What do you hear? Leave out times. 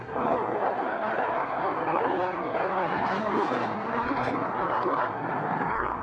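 F-22 Raptor fighter jet's twin turbofan engines as it flies overhead: loud, steady jet noise.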